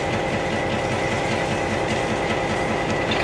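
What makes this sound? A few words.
diesel locomotive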